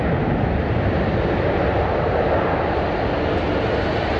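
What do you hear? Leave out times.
Jet airliner's engines running, a steady, even rush of noise.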